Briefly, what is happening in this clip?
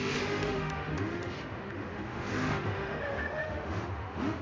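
Grave Digger monster truck's supercharged V8 revving hard, its pitch climbing and falling again and again as it is driven at the dirt jumps.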